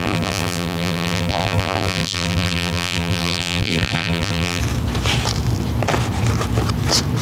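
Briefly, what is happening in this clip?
Stitches being picked and cut out of a leather handbag's seams with a fine pointed pick: irregular small snips, ticks and thread pops, with light handling of the stiff finished leather panels over a faint low hum.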